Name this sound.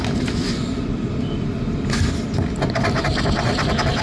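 scratch-off ticket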